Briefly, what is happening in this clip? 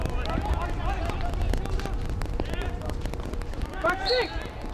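Field hockey players shouting and calling to one another during play, over a steady low rumble, with a few sharp knocks.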